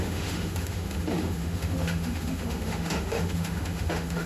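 Whole fish grilling on the wire racks of a fish grill, skin and fat crackling with irregular small pops, a few louder, over a steady low mechanical hum.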